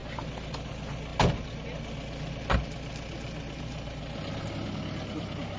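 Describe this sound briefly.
A vehicle engine idling steadily, a low even rumble, with a few short sharp knocks on top.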